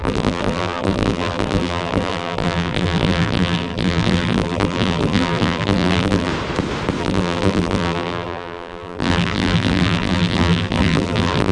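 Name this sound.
fireworks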